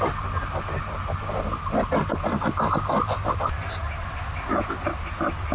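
A metal knife sawing through baked pizza crust in a metal baking tray: a run of short crunching and scraping strokes, busiest about halfway through, over a low steady rumble.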